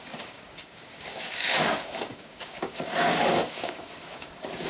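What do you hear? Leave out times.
A sheepskin being worked by hand.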